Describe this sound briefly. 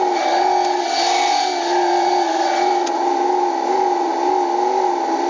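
Fast-forwarded sound of an idling car engine with its twin electric radiator cooling fans running: a fairly quiet, steady hum that wavers slightly.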